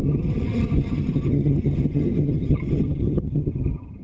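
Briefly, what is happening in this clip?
DJI F550 hexacopter's six motors and propellers running, heard through a camera mounted on its frame: a steady whine over heavy, rough wind noise buffeting the microphone.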